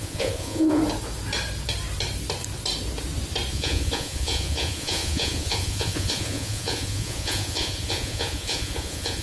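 Minced garlic and shallots frying in a little oil in a metal wok while wooden chopsticks stir them: a faint sizzle with small irregular clicks and taps, several a second. The aromatics are being fried until just golden.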